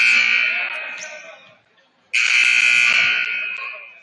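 Gymnasium scoreboard horn sounding twice, two loud buzzer blasts about two seconds apart, each starting abruptly and fading away over a second or so.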